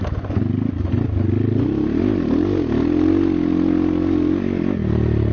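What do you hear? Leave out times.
Dirt bike engine running under changing throttle as it is ridden along a rough trail, its pitch rising and falling repeatedly.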